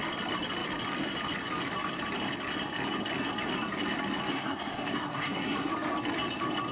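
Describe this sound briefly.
Steam ploughing engine running steadily, a continuous mechanical clatter with hissing steam.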